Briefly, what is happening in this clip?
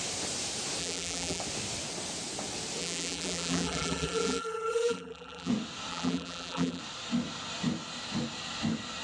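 Small industrial saddle-tank steam locomotive pulling away, with a loud steady hiss of steam from its open cylinder drain cocks.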